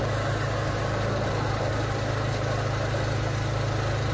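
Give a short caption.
Duct-cleaning machine running steadily with a constant motor hum while compressed air blows lint out of a dryer vent.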